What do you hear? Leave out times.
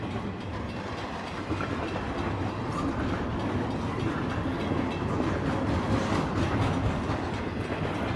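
Double-stack intermodal container train rolling past at close range: a steady rumble with the clickety-clack of its well cars' wheels on the rails.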